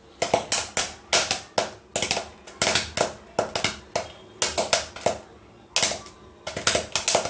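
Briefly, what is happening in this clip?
Popcorn kernels popping in hot oil in a steel pot.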